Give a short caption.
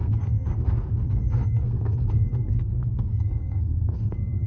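Car driving slowly, heard from inside: a steady low engine and road rumble, with scattered sharp ticks and taps and a faint, evenly repeated high beeping.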